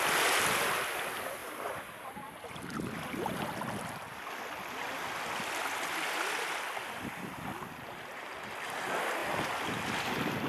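Small waves washing in and out over coarse sand at the water's edge, the hiss swelling and easing a few times, with wind rumbling on the microphone.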